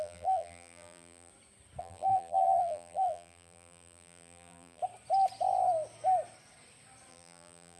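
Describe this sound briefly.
Spotted dove cooing.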